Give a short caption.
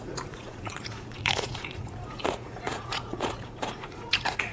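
A person biting and chewing food close to the microphone, with irregular small crunches and clicks.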